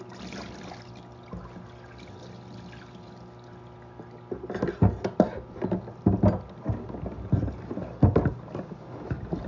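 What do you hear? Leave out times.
Tap water running from a kitchen faucet into a plastic container as it is rinsed, with splashing and plastic knocks and clunks in several bursts separated by quieter pauses. A steady low hum lies underneath.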